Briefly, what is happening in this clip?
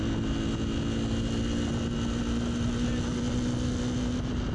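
Yamaha RD 350's two-stroke parallel-twin engine running under way, heard from the saddle, holding a fairly steady pitch that dips briefly and picks up again a few times.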